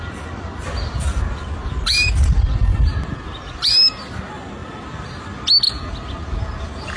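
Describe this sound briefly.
Red factor canary calling.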